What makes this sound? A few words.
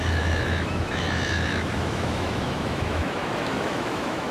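ocean surf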